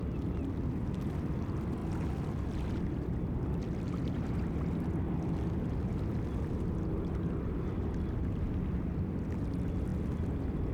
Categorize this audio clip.
Soundscapes > Urban